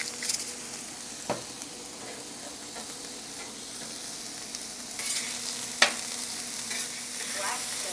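Chunks of mahi sizzling on a hot Blackstone flat-top griddle, a steady hiss. A metal spatula now and then clicks and scrapes on the griddle plate, with one sharp tap about six seconds in.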